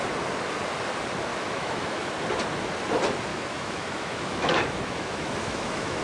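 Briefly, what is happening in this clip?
Surf washing over the shallows, a steady rush of noise.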